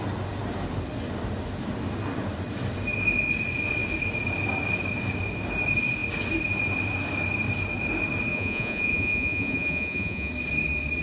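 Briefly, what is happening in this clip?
London Underground S Stock train running into an underground platform: a steady rumble of wheels on track.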